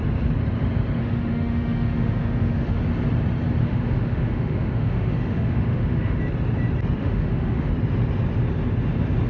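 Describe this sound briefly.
Steady road and engine noise heard from inside a car's cabin while it cruises along the highway: an even low rumble of tyres and engine.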